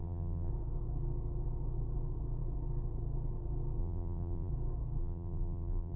Sound effects > Vehicles
Engine Idle
Car engine idling from inside; Low, steady, somewhat muffled hum. Recorded on the Samsung Galaxy Z Flip 3. Minor noise reduction has been applied in Audacity. The car used is a 2006 Mazda 6A.
automobile, engine, car-interior, car, idle